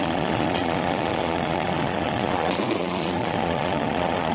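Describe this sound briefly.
An engine running steadily throughout, with brief wavers in pitch.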